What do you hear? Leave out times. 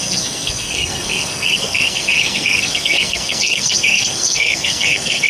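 A chorus of many blue-tailed bee-eaters calling with short, rapid trilled notes, the constant chatter of a breeding colony.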